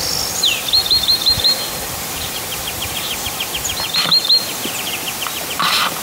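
A small songbird singing faintly: one slurred note, a quick run of about five short high notes, then a longer series of rapid repeated notes. A brief tap sounds just before the end.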